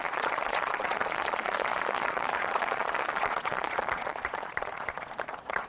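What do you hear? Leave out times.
Audience applauding, many people clapping at once.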